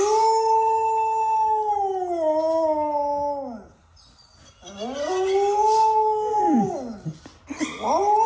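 A Samoyed's long, drawn-out howls, three in turn, each holding a steady pitch and then falling away, played back from a video of her howling.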